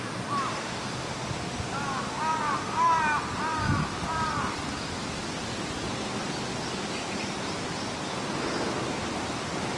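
A bird calling in quick series of short calls, once at the start and again about two to four seconds in, over steady outdoor wind noise.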